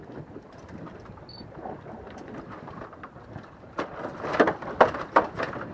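A quick run of sharp knocks and slaps from a white plastic bucket holding a freshly caught baldchin groper, starting about four seconds in. Under it is steady wind and sea noise.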